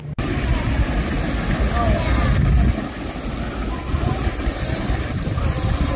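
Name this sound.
waterfall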